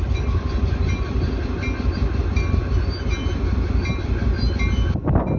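Steady low rumble of a moving vehicle, with faint clicks and short squeaks recurring through it like a rail ride. About five seconds in it cuts to gusts of wind on the microphone.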